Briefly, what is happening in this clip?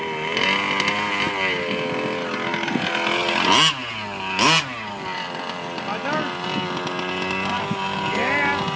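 Small two-stroke gas engine of a 1/5-scale RC short course truck, revving up and down over and over as it is driven hard.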